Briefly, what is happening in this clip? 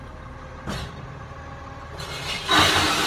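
Diesel engine of an Iveco Acco side-loading garbage truck running steadily as the truck moves slowly along.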